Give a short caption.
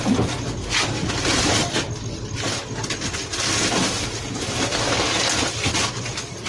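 Clicks, knocks and rustling of a plastic snack jar and store goods being handled.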